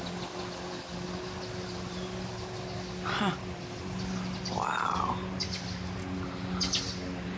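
Birds calling over a steady low hum: a falling call about three and a half seconds in, a louder call a second later, and short high chirps near the end.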